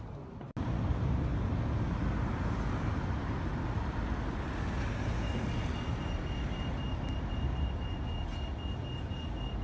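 Street ambience: a steady low traffic rumble. About halfway in, a rapid, evenly repeated high-pitched beeping joins it and runs until shortly before the end.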